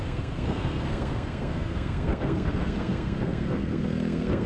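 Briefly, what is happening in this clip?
Honda ADV160 scooter riding in traffic: a steady engine and road noise.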